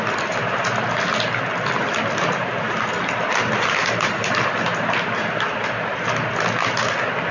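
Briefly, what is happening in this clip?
Crinkly plastic snack packet of namkeen rustling and crackling as it is handled.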